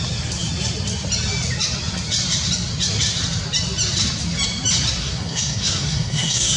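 Animal calls: many short, high-pitched squeaks and squawks in quick irregular succession, over a steady low rumble.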